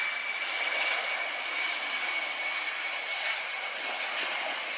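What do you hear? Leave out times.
Yakovlev Yak-42D's three rear-mounted turbofan engines running at high power as the jet rolls down the runway on its takeoff run.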